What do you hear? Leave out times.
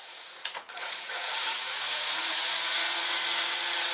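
Light scraping and scattered clicks of hand-tool work on a speargun grip.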